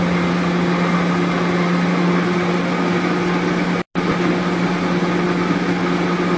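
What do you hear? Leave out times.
Vitamix blender motor running at a steady high speed, blending a milkshake.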